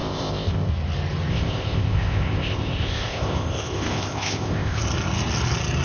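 Ultra4 off-road race car's engine running loud and low as the car works up a rock section.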